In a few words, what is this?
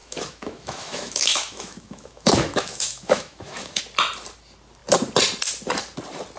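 slime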